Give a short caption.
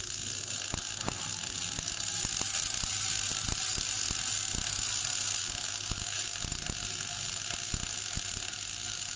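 MAG (gas metal arc) welding arc running steadily with a dense, even crackle and hiss as the torch lays a vertical-up fill pass on 12 mm steel plate at 16.5 volts and 3.2 metres per minute wire feed.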